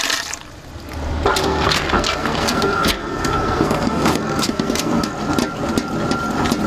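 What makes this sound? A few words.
dough mixer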